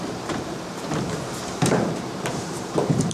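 Stage noise during a scene change: dull thumps from footsteps and furniture on a wooden stage floor, with the two loudest about two seconds and three seconds in, over low shuffling.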